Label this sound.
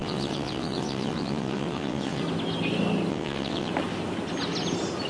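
birds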